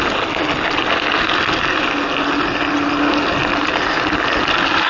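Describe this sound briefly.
Mountain bike ridden over a dirt and gravel trail, picked up by an action camera strapped to the rider: a steady rattle and crunch of tyres, bike and camera bouncing over the ground.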